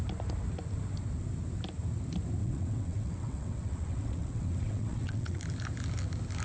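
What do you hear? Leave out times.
Steady low wind rumble on the microphone, with a few small isolated clicks.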